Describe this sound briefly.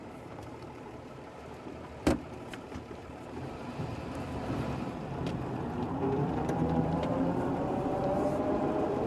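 1936 Hudson Terraplane's flathead straight-six engine heard from inside the cabin, running at low speed as the car pulls away.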